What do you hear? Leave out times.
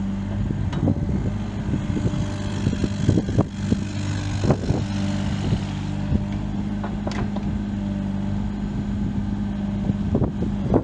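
Volvo ECR38 compact excavator's turbo diesel engine running steadily.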